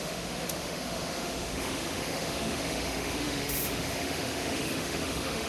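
Steady whirring hiss of a shop fan running, with a couple of faint clicks.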